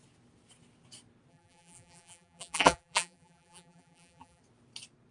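Light handling rustles of thin laser-cut wood and card, with a cluster of sharp clicks about three seconds in as a small wooden tree shape is pressed out of its wooden sheet, and one more click near the end.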